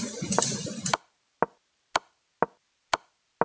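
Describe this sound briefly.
Move sound of an online chess board.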